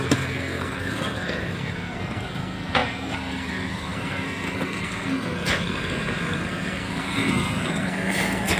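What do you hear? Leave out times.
Tractor diesel engine pulling hard under load, hauling a loaded trolley up a dirt bank.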